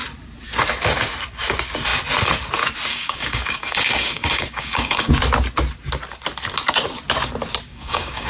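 Paper banknotes and cash envelopes being handled: irregular crisp rustles and light taps as bills are slipped into an envelope, with sharper crackles about two and a half and four seconds in.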